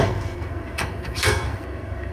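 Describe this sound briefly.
Air-over-hydraulic power drawbar on a Grizzly G0704 mill cycling several times: short bursts of air hiss from the valve and exhaust, each with sharp clicks or pops as the cylinder pushes the drawbar down and the collet releases. The owner suspects the pop comes from the collet sticking for a moment before letting go, and that it may need a light touch of anti-seize.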